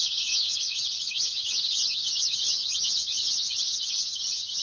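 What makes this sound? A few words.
chirping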